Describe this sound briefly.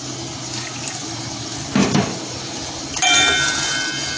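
A steel ladle knocking against a steel cooking pot of boiling milk.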